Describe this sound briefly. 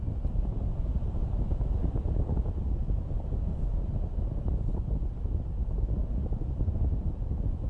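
Airflow of paraglider flight buffeting the camera's microphone: a loud, steady, low rush of wind noise.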